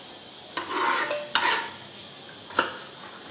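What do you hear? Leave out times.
Kitchen knife cutting potatoes on a cutting board.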